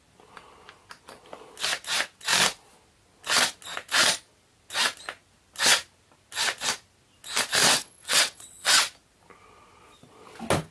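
Cordless drill driving a self-tapping screw into metal without a pilot hole, in short stuttering bursts: about fifteen brief scraping, grinding clicks, roughly two a second, starting about one and a half seconds in, as the screw point and bit bite and slip on the metal.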